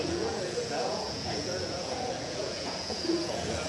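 Electric GT12 1/12-scale RC pan cars racing, with a steady high-pitched whine from their motors and drivetrains, under faint background voices.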